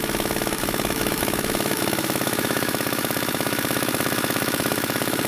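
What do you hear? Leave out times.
Small stationary engine of a BSA 300-watt generator set (a licence-built Johnson Chore Horse) running steadily with a fast, even exhaust beat, on its freshly rewound magneto coil.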